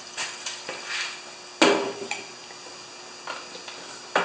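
Metal clanks and light clicks as a portable generator's control panel is handled and fitted against its frame. One sharp clank with a short ring about one and a half seconds in, and another near the end.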